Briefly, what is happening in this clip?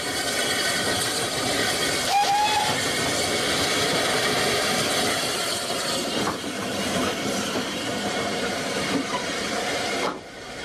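Small 750 mm gauge steam tram locomotive running, with a steady hiss of steam and the rattle of its carriages.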